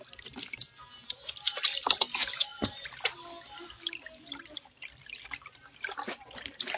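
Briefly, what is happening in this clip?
Small irregular water splashes, drips and gurgles from a rod and line being jiggled at an eel hole in paddy-field water (urek-urek), the wet clicks coming unevenly and closely spaced.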